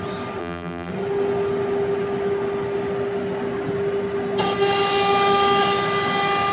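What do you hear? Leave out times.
CNC router spindle running with a steady high whine while its bit engraves grooves into a wooden door panel.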